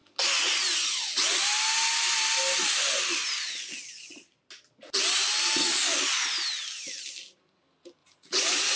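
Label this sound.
electric drill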